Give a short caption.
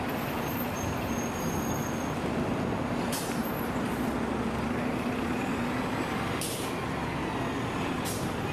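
City street traffic.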